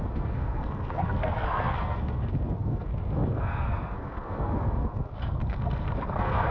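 Surf waves sloshing and splashing around a wade fisherman standing deep in the water, under heavy wind rumble on the microphone. The wash surges every two to three seconds as waves pass.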